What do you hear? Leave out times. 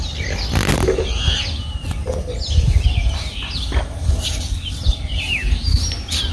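Outdoor ambience of many small birds chirping faintly and intermittently.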